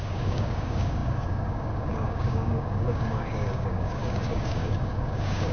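Steady low hum inside a parked car's cabin with the engine idling.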